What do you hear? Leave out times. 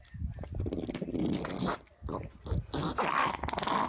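A pug sniffing and snuffling at a piece of broccoli on the floor.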